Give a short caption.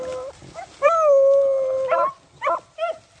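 A pack of hunting dogs baying on a trail, several voices overlapping in long drawn-out howls.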